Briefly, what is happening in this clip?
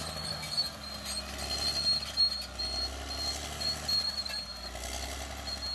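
Crawler bulldozer's diesel engine running under load as the blade pushes soil.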